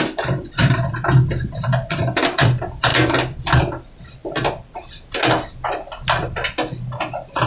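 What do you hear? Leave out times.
Irregular metallic clicks and ticks of a T-handle socket wrench turning the bolts that hold the fuel tank onto a small 1 kW petrol generator.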